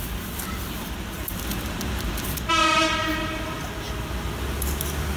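A horn sounds once for about a second, a single steady tone that sags slightly at the end, over a steady low rumble of traffic.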